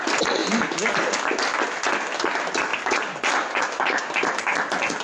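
Audience applauding: a dense, steady stream of hand claps from a room of listeners, with a voice or two mixed in.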